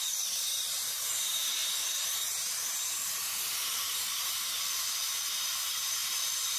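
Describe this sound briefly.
Brazing torch flame hissing steadily as copper refrigerant line joints on a heat-pump compressor are brazed.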